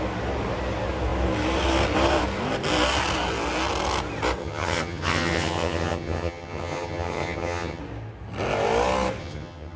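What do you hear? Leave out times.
Monster truck's supercharged engine revving hard and unevenly while the truck pops a wheelie and rolls over.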